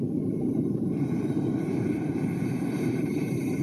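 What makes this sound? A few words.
furnace burner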